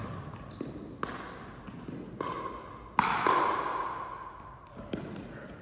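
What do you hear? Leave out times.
Pickleball rally.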